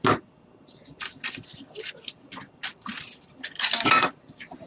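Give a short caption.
Scattered sharp clicks and taps of trading cards and hard plastic card holders being handled and set down on a table.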